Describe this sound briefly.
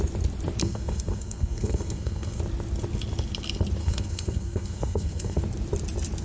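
Wood fire burning in an open brick fireplace: a steady low rumble of flame with frequent, irregular crackles and pops from the burning logs.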